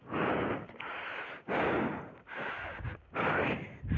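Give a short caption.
A person's breathing close to the microphone.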